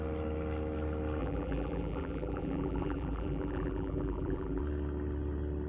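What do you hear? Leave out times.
An engine running steadily throughout, its pitch drifting slowly.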